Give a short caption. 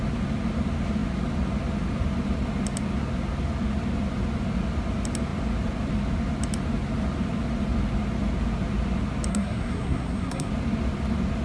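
Steady low hum of a running computer's fans.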